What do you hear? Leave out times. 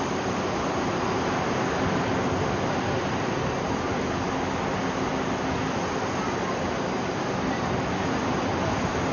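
Four-engine Boeing 747's jet engines on landing approach: a steady, even rushing with no rise or fall.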